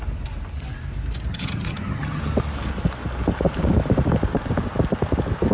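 Car driving on an unpaved gravel road, heard from inside: a steady low road rumble with wind on the microphone. From about halfway on, a rapid, irregular clatter of knocks and rattles rises over it as the car runs over the rough surface.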